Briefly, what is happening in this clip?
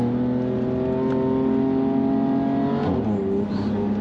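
BMW F80 M3's twin-turbo straight-six accelerating hard under full throttle, heard from inside the car. The pitch rises through each gear and drops at each of about four upshifts, over steady tyre and road noise.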